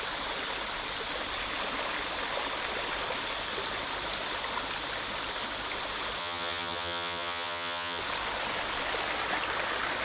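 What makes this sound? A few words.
river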